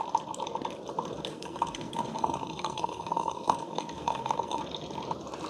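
Keurig K-Supreme Plus coffee maker brewing on its strong setting: a slow, unbroken stream of coffee trickling into a glass mug, with many small irregular drips and splashes. The slower flow is typical of the stronger brew settings.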